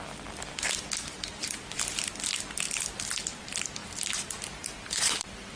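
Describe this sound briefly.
Pleated paper cupcake liner crinkling and crackling as a hand grips a chiffon cupcake and pulls it out of the paper: a quick run of small crackles.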